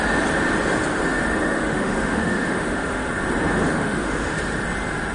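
Metro train pulling out of the station, its running noise echoing in the hall and slowly fading.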